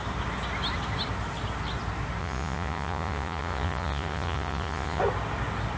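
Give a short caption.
Outdoor ambience with a steady low hum, broken several times by short bark-like animal calls in small clusters, and runs of rapid high chirping.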